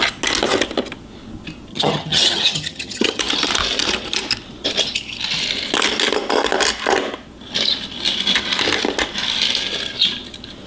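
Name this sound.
toy cars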